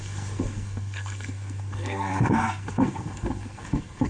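A few sharp knocks against the small boat's hull, the loudest about three seconds in, over a steady low hum. Just before the knocks comes a brief rushing noise.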